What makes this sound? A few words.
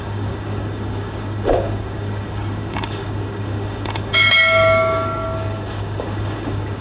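bell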